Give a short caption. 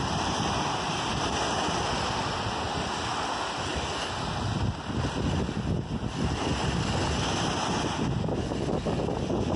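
Small Gulf of Mexico waves breaking and washing up onto a sandy beach.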